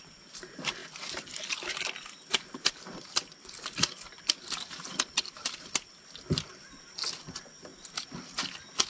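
About twenty irregular sharp clicks and taps, with one duller knock, as live giant freshwater prawns are handled and counted.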